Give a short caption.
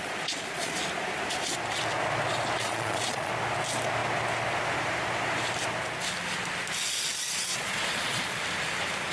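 Deer hide being pulled and peeled off a hanging carcass.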